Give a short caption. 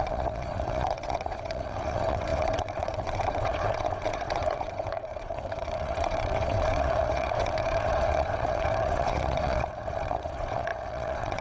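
Mountain bike rolling fast down a gravel dirt track.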